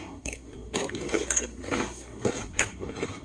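A person chewing a mouthful of crunchy Cocoa Puffs cereal: soft, irregular crunches, several times over.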